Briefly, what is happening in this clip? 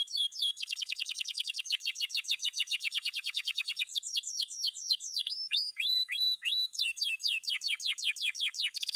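Domestic canary singing: a few scattered, sharp rising chirps.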